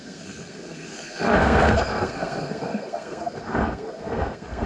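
Shallow surf heard through an underwater camera: muffled rushing and gurgling water, with a loud surge of a wave washing over about one and a half seconds in, then softer swells.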